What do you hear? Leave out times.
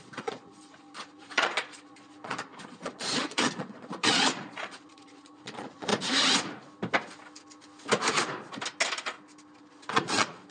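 Irregular knocks, clunks and rattles of the Tesla Model S's plastic frunk tub and trim being refitted and tools being handled against them.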